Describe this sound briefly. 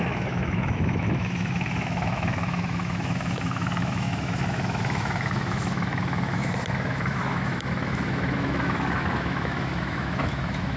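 2004 Chevrolet Silverado 1500 pickup's engine idling steadily, with a few handling clicks on top.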